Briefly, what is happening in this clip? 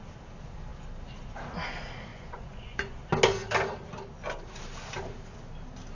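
Irregular sharp metallic clinks and taps of a wrench and steel air-line fittings as a replacement air dryer is fitted under a truck chassis, over a steady low background noise.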